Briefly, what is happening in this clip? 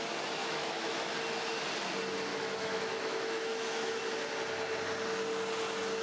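Sebo X1.1 upright vacuum cleaner, fitted with a new brushroll, switched on and running on carpet. The motor spins up to a steady high whine with airflow hiss.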